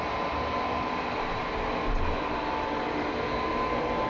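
Wall-mounted LG 36,000 BTU split air conditioner running: a steady rush of air with a faint steady hum. A brief low thump comes about two seconds in.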